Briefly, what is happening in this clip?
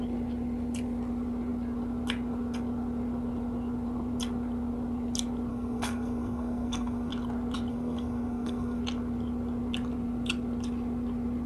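Close-up chewing of rice and fried fish eaten by hand, with scattered wet mouth clicks and a few louder smacks, over a steady low hum.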